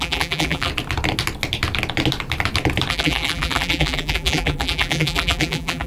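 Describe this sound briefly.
Fast continuous typing on a Keychron V2 mechanical keyboard with lubed Akko Lavender switches and PBT keycaps, its keystrokes popping like bubble wrap.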